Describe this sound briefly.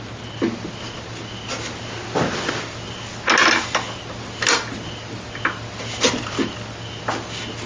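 Irregular clicks, clinks and knocks of a wrench and brake parts being handled while a motorcycle's front brake is bled, over a faint steady hum.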